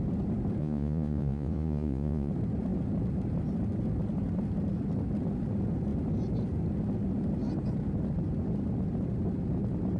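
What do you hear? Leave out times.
Airbus A321 jet engines at takeoff thrust heard from inside the cabin over the wing, with the rumble of the wheels on the runway during the takeoff roll: a loud, steady, deep roar.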